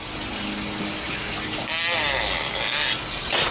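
Water running and trickling from a backyard aquaponics system's grow beds, heard in the background. Partway through, a separate wavering, pitched sound lasts about a second, and a short click comes near the end.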